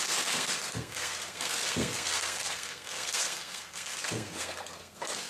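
Plastic bag crinkling and rustling as a router motor is unwrapped from it, with a few light knocks of the router against the table.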